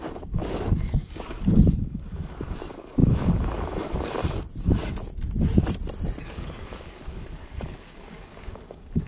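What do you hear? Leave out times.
Axial Capra 1.9 radio-controlled rock crawler working over granite: irregular knocks, clicks and scrapes of its tyres and chassis on the rock.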